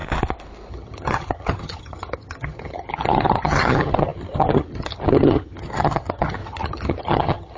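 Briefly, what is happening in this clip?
Teeth biting through chunks of hard, powdery freezer frost held up to the mouth: a long series of short, sharp crunching bites in quick succession, close to the microphone.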